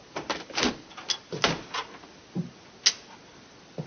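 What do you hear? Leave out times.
An old wooden cabin door being opened and walked through: a string of clicks and knocks from the handle and latch, short creaks, and footsteps on wooden boards.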